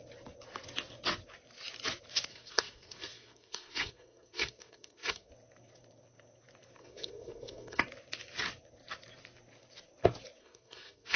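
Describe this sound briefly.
Glossy slime being squeezed, pressed and kneaded by hand in a glass bowl: irregular sharp clicks and pops, with two short pauses.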